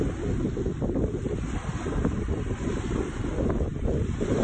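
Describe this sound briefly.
Wind buffeting the microphone in a steady, gusty rumble, with small waves breaking on a pebbly shore underneath.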